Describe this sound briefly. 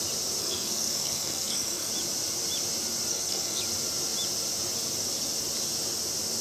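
Steady high-pitched drone of summer insects.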